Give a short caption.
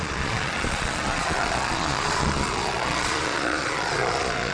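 Four-wheel-drive vehicle's engine working up a steep dirt track.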